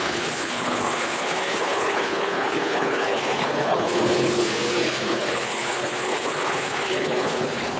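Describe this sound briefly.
Dirt-track race cars running practice laps, engines rising and falling in pitch as they go by, over a steady drone from the rest of the field.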